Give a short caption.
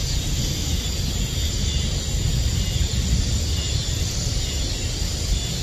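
A steady chorus of crickets and other night insects, with a low rumble underneath.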